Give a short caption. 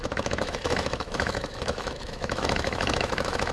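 Riding noise of a bicycle on city streets: a dense, continuous rattle of rapid clicks from the bike, over a low rumble of surrounding traffic.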